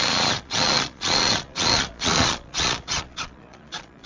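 Power drill driving a screw into the top of an RV awning arm with repeated short trigger pulls, each a brief whine that rises and falls. The last few pulls are quick and short as the screw goes home.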